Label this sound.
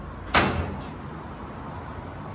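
clack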